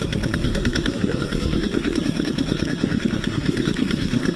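Kubota walking tractor's single-cylinder diesel engine running steadily under load as it tills the field, a rapid even chugging of about a dozen beats a second.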